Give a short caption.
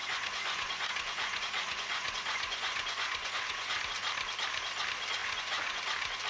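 Paper-folding machine running: a steady, rhythmic mechanical clatter with hiss, over a low steady hum.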